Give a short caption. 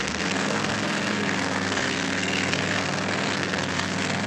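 Harley-Davidson Heritage Softail's V-twin engine running steadily, with an even low throb.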